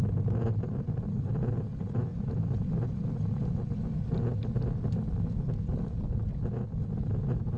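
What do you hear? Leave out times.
Steady rumble of wind and road noise picked up by a camera mounted on a road bicycle as it climbs behind other riders, loud and unbroken with no distinct events.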